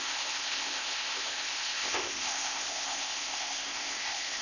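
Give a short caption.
A power driver running out the 10 mm bolts of a mower engine's blower housing.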